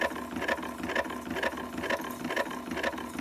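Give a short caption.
Valiant 4-transistor reel-to-reel tape recorder rewinding.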